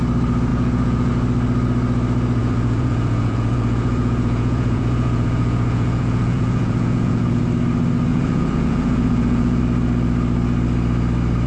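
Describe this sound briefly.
The Ford Tri-Motor's three radial engines drone steadily in cruising flight, heard from inside the cabin.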